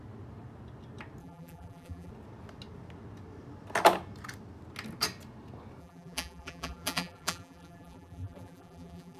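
Scattered small clicks and knocks of hand work on a scooter's engine and fuel hose, with a louder clatter about four seconds in and a quick run of clicks near the middle.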